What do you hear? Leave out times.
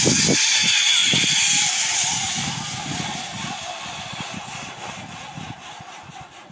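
Zip line trolley pulleys running along a steel cable.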